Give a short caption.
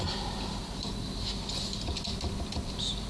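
Computer keyboard keys tapped at irregular intervals, scattered single keystrokes, over a steady low electrical hum.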